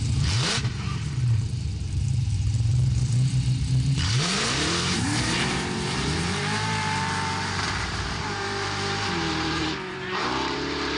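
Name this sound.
car engine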